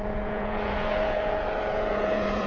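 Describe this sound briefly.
Twin-engine propeller airplane passing low overhead on landing approach.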